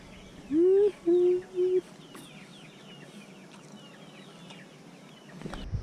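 A chicken clucking three times in quick succession about half a second in, while small birds chirp throughout.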